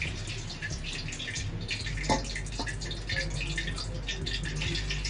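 Gram flour (besan) being mixed with water by hand in a steel plate: irregular wet squelches and small sticky clicks as the fingers squeeze the damp flour into a batter. A steady low hum runs underneath.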